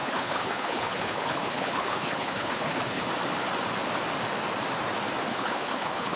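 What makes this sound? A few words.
creek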